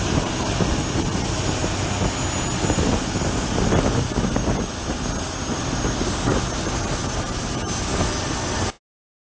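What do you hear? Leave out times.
Tow boat's engine running steadily under heavy wind noise on the phone's microphone.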